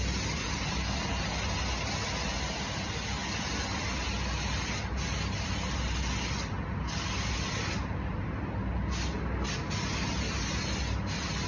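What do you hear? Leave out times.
Air-fed paint spray gun hissing as it sprays a car's side panels, with short breaks in the hiss several times, over a steady low rumble.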